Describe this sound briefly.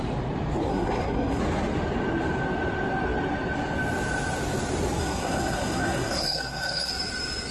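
Toronto subway train (TTC T1 car) pulling into an underground station and braking to a stop.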